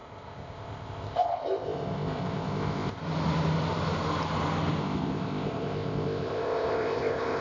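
Freight locomotive's two-tone horn: two short notes, high then low, about one and a half seconds in. The container freight train then runs past, its rumble building and then staying steady.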